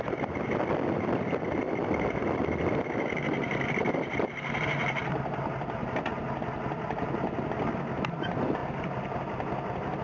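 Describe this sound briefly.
Road and wind noise of a moving vehicle.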